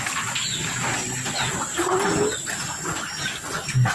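Chickens clucking faintly in the background, with one short cluck about two seconds in and a few small high chirps, over a few faint clicks.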